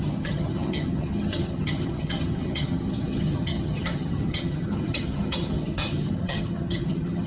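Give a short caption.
A metal spatula clinking and scraping against a stainless steel wok while food is stir-fried, over a steady sizzle of frying.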